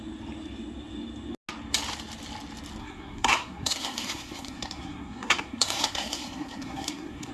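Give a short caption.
A string of sharp kitchen knocks and clicks.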